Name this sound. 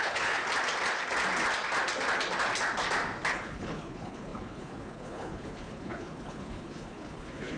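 applause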